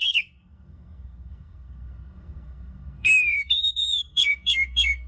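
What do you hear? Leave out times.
Orange-headed thrush (anis merah) singing loud, clear whistled phrases of quick repeated rising-and-falling notes.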